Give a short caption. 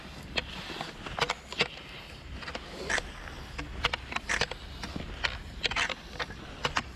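Classic cross-country skis (Fischer Twin Skin) scraping and sliding over thin, trampled snow.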